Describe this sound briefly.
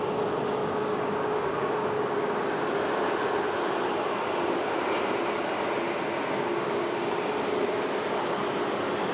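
Konstal 105Na two-car tram coming into the stop and standing at the platform. A steady hum is held throughout under a broad, even rushing noise.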